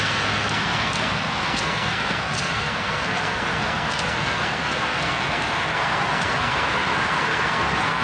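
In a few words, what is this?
diesel locomotive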